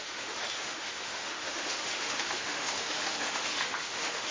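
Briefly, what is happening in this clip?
Steady rain falling on concrete and an old rusty metal gate: an even hiss of rain with many sharp ticks of single drops striking.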